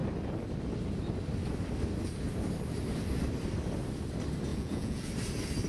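Freight cars of a BNSF manifest train rolling past at close range: a loud, steady rumble of steel wheels on the rails.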